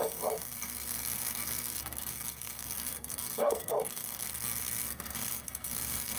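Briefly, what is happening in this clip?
A Chicago Electric 125 amp flux-core welder's arc crackling and sputtering as it lays a bead on rusty scrap steel at the lowest wire-speed setting, with what the welder calls a bad ground.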